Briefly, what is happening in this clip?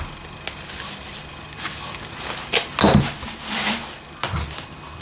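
Gloved hands handling sticky sourdough bread dough on a silicone baking mat: quiet handling noise and scattered light clicks.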